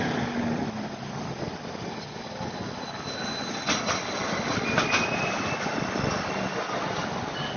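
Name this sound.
street traffic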